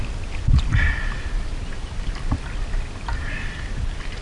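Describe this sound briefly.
Shallow water sloshing and splashing around a scuba diver as he crawls out onto a submerged dock ramp.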